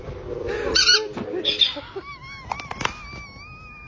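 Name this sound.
plastic wrapper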